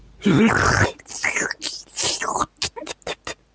Sound effects > Human sounds and actions
Weird monster noises for games (made by me)
effect, monster, sound